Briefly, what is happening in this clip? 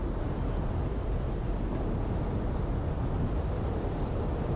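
Steady road noise of a car driving along a paved road: tyre rumble and wind noise, with no change in pace.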